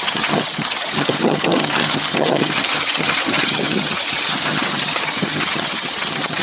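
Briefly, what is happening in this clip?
Rain falling steadily, a continuous hiss with a few brief louder swells.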